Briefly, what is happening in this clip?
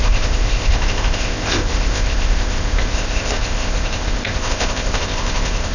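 Watercolor pencil scratching over textured watercolor paper, faint.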